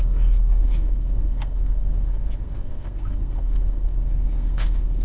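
A man biting into and chewing a fried chicken sandwich, with soft mouth noises and a few small clicks, over a steady low hum in a car cabin.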